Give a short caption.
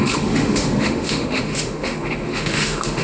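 Close-up chewing of a mouthful of crunchy coleslaw and rice: many small crisp crunches and clicks in quick succession, over a steady low hum.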